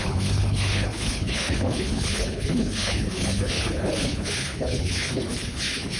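Rhythmic scraping or rasping, about three even strokes a second, as of something rubbed back and forth.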